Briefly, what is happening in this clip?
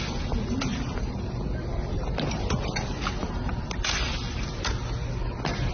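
Sharp slaps and knocks of a drill rifle being caught and handled in an armed exhibition drill routine: about a dozen irregular cracks.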